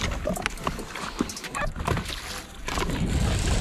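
Light clicks and knocks as a small bass is handled on a boat deck, then, about three seconds in, a loud steady low rumble takes over while a hooked fish is reeled in.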